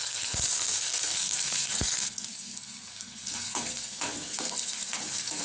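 Chopped onions sizzling loudly in hot tempered oil in a steel kadai. The sizzle drops off suddenly a little over two seconds in, leaving a quieter frying hiss. From there a spatula scrapes and knocks against the steel as the onions are stirred.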